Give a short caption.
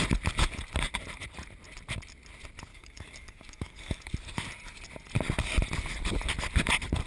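Footsteps on a dirt and gravel path mixed with the knocks and rubbing of a handheld camera being carried while walking.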